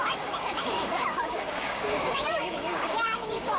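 A crowd of people talking over one another, with no single voice standing out clearly.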